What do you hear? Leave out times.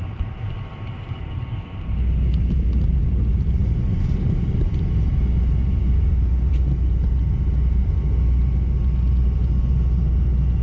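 Model train running along the layout track with a steady low rumble.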